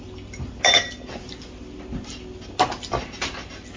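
Metal forks clinking and scraping against ceramic bowls while eating noodles: one sharp clink about a second in, then a few softer knocks near the end.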